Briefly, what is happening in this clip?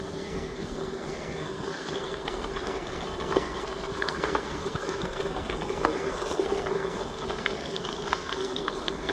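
A mountain bike rolling over a dirt trail: a steady hum and rumble from the knobby tyres, with scattered short rattles and knocks as it goes over bumps.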